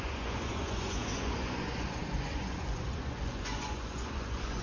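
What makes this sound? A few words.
road traffic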